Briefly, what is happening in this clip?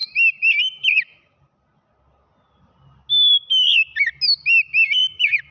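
Oriental magpie-robin singing in four phrases, each a fast run of clear whistled notes that swoop up and down.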